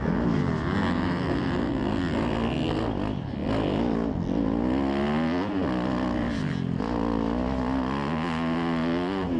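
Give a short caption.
A 250cc dirt bike's engine being ridden hard, its revs climbing and falling again and again as the throttle opens and closes.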